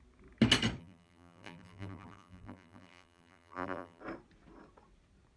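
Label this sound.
mallet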